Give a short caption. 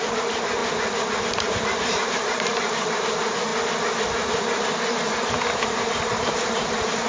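Honeybees from a feral colony in a house wall buzzing in a steady, dense drone, the colony stirred up by smoke as its nest is opened.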